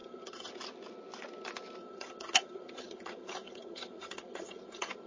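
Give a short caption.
Cardboard snack boxes being handled and set down on a wooden floor: scattered light taps and rustles.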